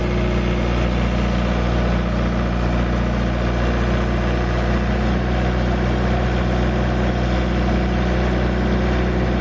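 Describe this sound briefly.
John Deere 110 backhoe loader's Yanmar four-cylinder diesel engine running steadily at idle.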